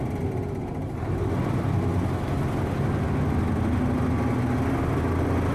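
Hino M10U inline-six diesel of a 1994 Blue Ribbon bus with a 5-speed manual gearbox, heard from inside the passenger cabin while driving. The engine note falls away briefly about a second in, then picks up again and rises in pitch as the bus accelerates.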